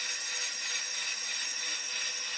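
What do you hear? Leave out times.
A power tool working metal.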